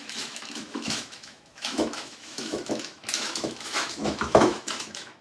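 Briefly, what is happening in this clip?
Wooden spatula scraping and tapping cream into a plastic piping bag, with the plastic crinkling in irregular scratchy bursts.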